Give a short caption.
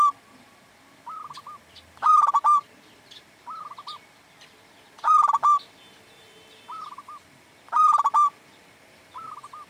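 Zebra dove (perkutut) singing its rolling coo.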